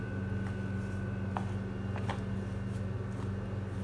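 A steady low machine hum, with a faint thin high whine that stops about one and a half seconds in. A few faint soft clicks come from a hand working water into crumbly flour-and-ghee mixture for dough.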